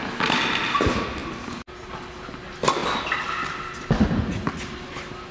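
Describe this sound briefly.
Tennis balls struck by a racket and bouncing on an indoor court, about half a dozen separate sharp hits and thumps echoing in the hall.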